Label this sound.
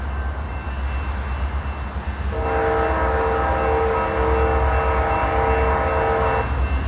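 freight train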